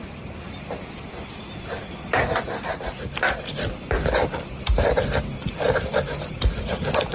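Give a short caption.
Pickle being ground by hand on a flat grinding stone: the hand stone rubbing and scraping back and forth with sharp knocks.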